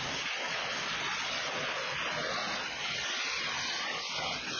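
Garden hose spray nozzle hissing steadily as a jet of water rinses out the inside of a plastic kayak, spattering on the hull.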